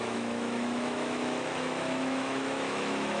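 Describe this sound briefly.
Holden VY Commodore's 5.7-litre LS1 V8, fitted with a mild aftermarket cam, running loud and steady on a chassis dyno.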